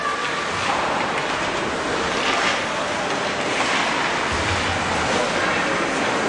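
Ice-rink crowd noise: a steady, loud din of many indistinct voices echoing in a large hall, with a few faint knocks.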